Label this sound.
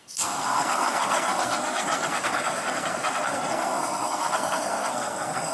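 butane torch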